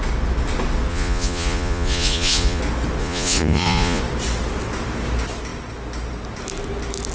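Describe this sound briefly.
Cookie dough pieces being handled on a parchment-lined metal baking tray: scattered soft taps, clicks and paper rustles.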